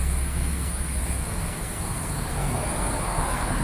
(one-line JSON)
{"title": "Sanxia, New Taipei City - Old abandoned house", "date": "2012-07-08 08:17:00", "latitude": "24.88", "longitude": "121.38", "altitude": "95", "timezone": "Asia/Taipei"}